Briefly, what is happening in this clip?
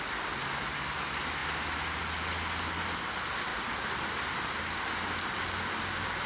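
Steady hissing ambient noise.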